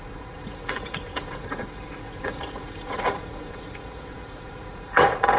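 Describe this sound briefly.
Glassware and bar tools being handled while a cocktail is mixed: a scatter of light clicks and clinks.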